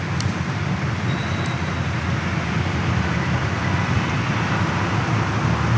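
Steady background noise: a low hum with an even hiss over it, and a couple of faint clicks in the first two seconds.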